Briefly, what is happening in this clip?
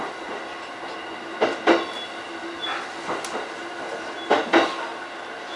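E531-series electric train rolling slowly out of the station, heard from inside the cab car.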